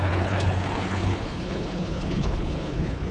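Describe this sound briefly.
A New York City Subway D train running at a station.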